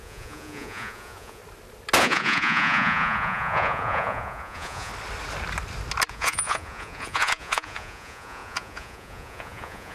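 A single hunting rifle shot about two seconds in, its report rolling away in a long echo over the next two seconds or so. A quick run of sharp clicks follows a few seconds later.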